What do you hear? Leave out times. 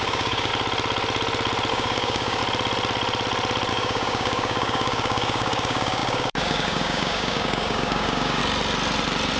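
Yanmar TC14 walk-behind tractor's single-cylinder diesel engine running steadily as it works the soil, growing louder as it comes closer.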